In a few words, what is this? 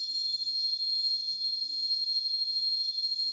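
buzzer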